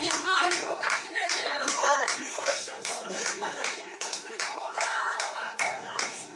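Hands clapping a steady beat, about three claps a second, over several people's voices.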